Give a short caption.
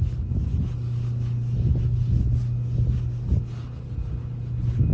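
A steady low hum in an empty road tunnel.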